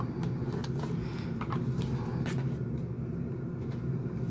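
Hands handling a triangular cardboard poster mailer while picking at its packing tape: scattered small clicks, taps and scrapes of fingers and cardboard, over a low steady hum.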